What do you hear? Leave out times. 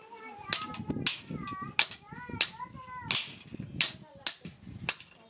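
Hand hammer striking a red-hot iron scissors blade on an anvil: about ten sharp, unevenly spaced blows as the blade is forged flat.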